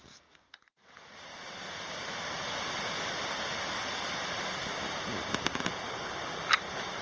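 Fast-flowing creek running over rocks: a steady rush of water that swells in about half a second in and then holds, with a few light clicks near the end.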